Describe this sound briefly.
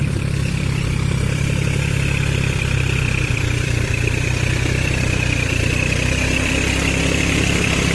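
New Holland 4710 Excel tractor's three-cylinder diesel engine running steadily as the 4WD tractor works through paddy mud.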